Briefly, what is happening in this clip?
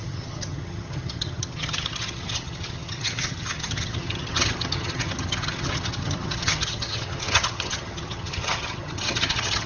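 Close-up eating sounds at a table.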